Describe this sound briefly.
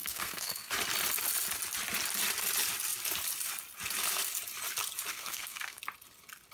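Foil inner bag of a corn flakes box crinkling as it is pulled out, opened and tipped over a bowl, with the dry flakes rattling into the bowl.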